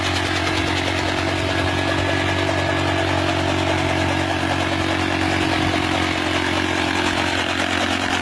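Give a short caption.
Single-cylinder 70 cc motorcycle engine running steadily at a constant speed, its rear wheel turning a home-made fodder cutter.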